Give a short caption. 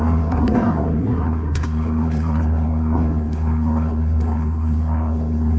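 A steady, low engine drone that holds one pitch throughout, with a few faint clicks over it.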